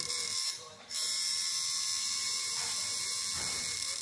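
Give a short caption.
Electric tattoo machine buzzing steadily as the needle works the skin.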